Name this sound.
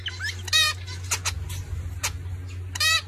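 birds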